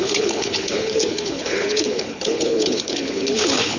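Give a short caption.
Domestic pigeons cooing continuously in wavering, overlapping calls, with a few sharp clicks scattered through.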